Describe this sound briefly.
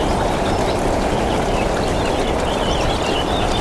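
Steady road and wind noise from a vehicle moving along an open road, with many short, high-pitched chirps scattered over it throughout.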